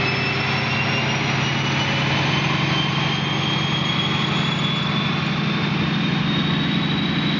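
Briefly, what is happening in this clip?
Class 43 HST power car's Paxman Valenta diesel engine working up to power as the train pulls away.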